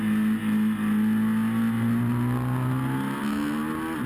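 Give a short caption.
Ducati 1199 Panigale's Superquadro V-twin under hard riding, heard from on the bike.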